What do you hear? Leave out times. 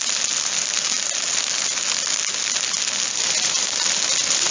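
Low fire burning through dry leaf litter on a forest floor: a steady hissing crackle with many small sharp pops.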